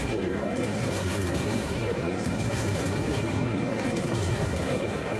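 Container wagons of a freight train rolling past at speed: a steady, dense rumble of steel wheels on rail, with a faint thin high-pitched tone running through it.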